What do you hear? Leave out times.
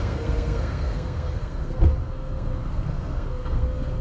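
Steady low rumble of road traffic.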